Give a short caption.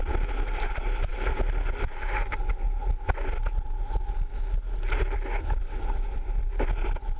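Water rushing and spraying against a water ski, picked up by a camera mounted on the ski, over a steady low rumble.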